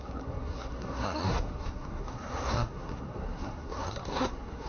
Sound effects > Objects / House appliances
OBJZipr-Blue Snowball Microphone, MCU Jeans Nicholas Judy TDC
Jeans zipper zips.
Blue-Snowball, jeans, zipper